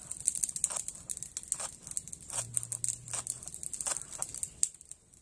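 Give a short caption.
Kitchen knife chopping shallots and garlic on a plastic cutting board.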